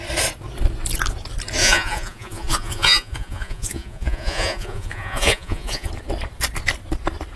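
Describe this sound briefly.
Close-miked chewing of a mouthful of instant noodles and beef tendon meatballs in spicy soup, a dense run of short, sharp mouth clicks and wet smacks with no words.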